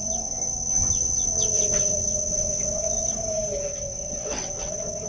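Steady high-pitched insect drone, with short bird chirps over the first two seconds and a faint low hum that wavers slowly in pitch.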